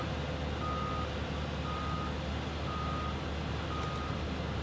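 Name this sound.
backup alarm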